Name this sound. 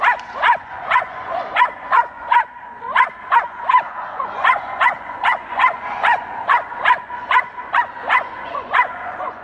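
dog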